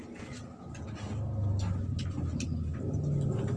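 Spoons and fingers clicking on plates during a meal, with a low rumble that rises about half a second in and stays.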